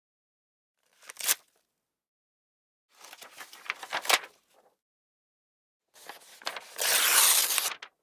Sound effects > Objects / House appliances
Tearing up the paper 3
The sound of paper tearing. Recorded using Tascam Portacapture X8. Please write in the comments where you plan to use this sound. I think this sample deserves five stars in the rating ;-)
document, torn